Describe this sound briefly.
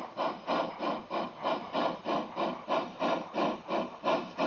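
Gauge 1 model steam train running: first a rising hiss and rumble.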